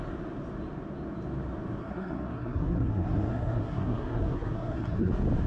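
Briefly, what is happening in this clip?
Wind buffeting the camera's microphone: a loud, uneven low rumble.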